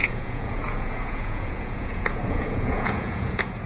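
Husky mix dog chewing frozen raw food, a few sharp crunches at uneven intervals over a steady low rumble.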